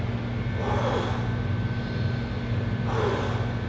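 A man's two forceful breaths out, about two seconds apart, as he crunches on an exercise ball, exhaling hard on each crunch to contract the abs. A steady low hum runs underneath.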